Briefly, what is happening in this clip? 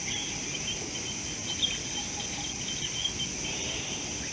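Outdoor bush ambience: a steady high-pitched insect drone.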